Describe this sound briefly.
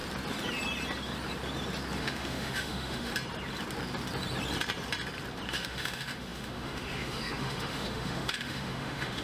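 Lombard steam log hauler under way.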